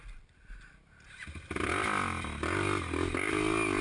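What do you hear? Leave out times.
Dirt bike engine ridden over a rutted trail.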